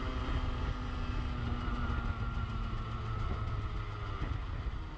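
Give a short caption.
Beta RR50's 50cc two-stroke engine, with its rev limiter cut out, accelerating hard through the gears: the pitch climbs and drops back with each of about five upshifts.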